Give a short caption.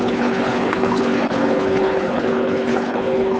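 Electric AdBlue transfer pump on an IBC tote tank switched on and running with a steady hum, with a few light clicks from handling the hose and nozzle.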